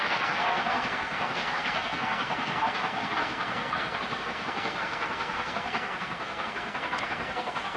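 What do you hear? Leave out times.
Steam locomotive hauling a passenger train, heard from a distance: a steady rush of exhaust and the rumble and clack of coaches on the rails.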